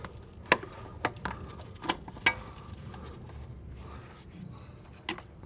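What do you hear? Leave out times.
Scattered small clicks and taps of plastic and metal as the ABS wheel speed sensor connector is worked loose from its housing.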